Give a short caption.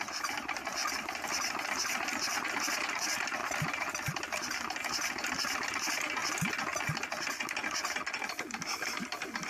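Small old diesel engine running steadily with a fast, even mechanical clatter.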